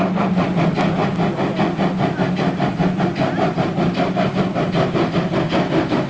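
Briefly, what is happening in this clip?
Steam locomotive running past with a rapid, even rhythm of beats and clanking.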